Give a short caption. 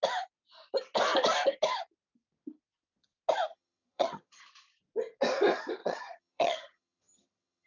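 A woman coughing badly into her hand.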